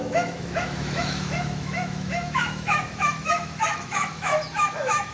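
Hunting dogs yelping and barking in rapid succession, about three calls a second, growing denser and louder about halfway through: dogs giving cry while chasing wild boar. A low steady hum fades out under the first half.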